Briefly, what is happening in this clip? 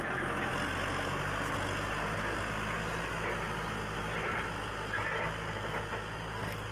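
Kubota M6040SU tractor's diesel engine running steadily under load while working the soil.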